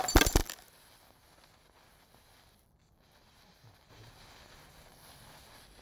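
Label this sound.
chemical explosion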